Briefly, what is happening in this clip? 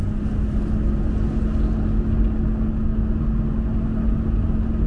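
Motor vehicle running: a steady low rumble with an engine hum that shifts a little in pitch.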